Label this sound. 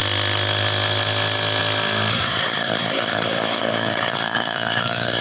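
impact driver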